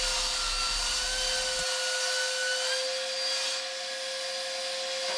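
Workshop machinery running steadily, most likely the dust extractor beside the table saw: an even whir with a constant hum tone and no cutting strokes.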